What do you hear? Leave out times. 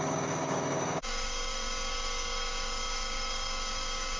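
Vertical milling machine running.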